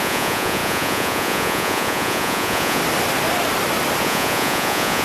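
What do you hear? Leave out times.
Whitewater rapid rushing steadily and loudly, the constant churn of a big foaming hole.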